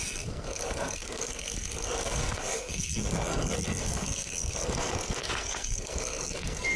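Spinning reel on a short ice-fishing rod being cranked, its gears whirring and clicking, as a hooked fish is reeled up through the ice hole.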